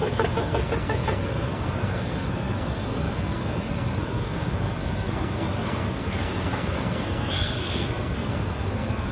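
Steady loud din of an indoor piglet barn, with a constant high whine and a low hum. Early on comes a quick run of short pitched grunts, and near the end a few brief high squeals from the weaned piglets.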